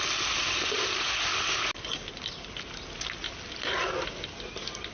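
Hot oil sizzling loudly as spiders deep-fry in a wok, with a wire skimmer stirring through the oil. The sizzle cuts off suddenly about two seconds in, leaving only faint scattered clicks.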